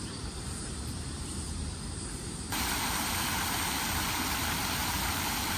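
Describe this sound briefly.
A low, steady outdoor rumble.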